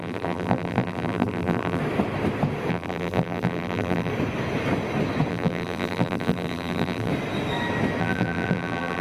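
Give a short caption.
Dutch NS intercity electric train rolling past, its wheels clacking rapidly over rail joints and points.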